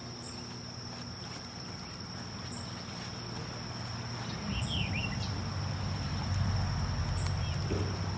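Lakeside ambience: a steady high-pitched insect drone under a low hum that swells a little towards the end, with a few faint bird chirps.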